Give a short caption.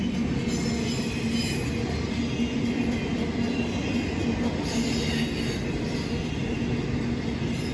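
Union Pacific double-stack intermodal container cars rolling past: a loud, steady rumble of steel wheels on the rails with a constant low hum, and a couple of brief higher-pitched patches of wheel noise early on.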